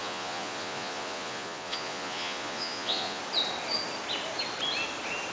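Small birds calling in a series of short, high whistled notes, several falling in pitch, over a steady outdoor background hiss.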